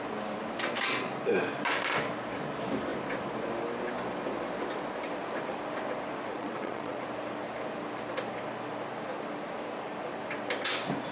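Sharp metallic clicks and scrapes from the thumb screws and all-metal cover of a vintage Sansui receiver being worked loose: a cluster about a half to two seconds in and another just before the end, with only a faint steady room hum between.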